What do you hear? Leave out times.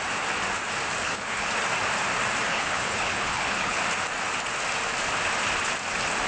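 Heavy rain falling steadily, splashing on the ground and pouring off a roof eave in streams. There are a few brief low knocks.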